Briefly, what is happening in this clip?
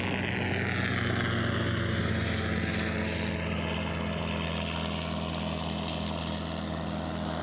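Propeller aircraft flying over.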